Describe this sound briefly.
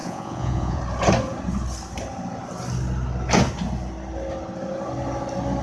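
Skid-steer loader's diesel engine running steadily while it loads tree roots and debris into a tip truck, with about six sharp knocks scattered through.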